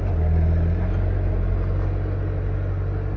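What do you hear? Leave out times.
Komatsu bulldozer's diesel engine running under load, its pitch stepping up and down.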